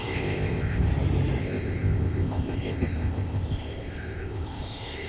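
Canadian Pacific intermodal freight train's cars rolling steadily past, a continuous low rumble of steel wheels on rail.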